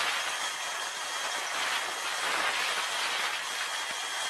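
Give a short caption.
Steady airy hiss of aircraft turbine noise on an airport apron.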